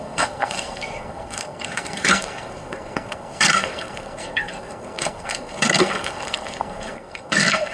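A long-handled tool scraping and scooping wet muck and debris out of a shallow crock well: four loud, short strokes a second and a half to two seconds apart, with small knocks and clatters between.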